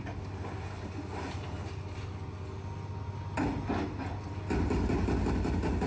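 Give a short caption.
Hydraulic breaker on a Liebherr 954 excavator hammering in rapid bursts.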